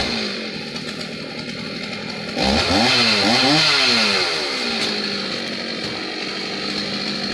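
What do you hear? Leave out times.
Stihl two-stroke chainsaw.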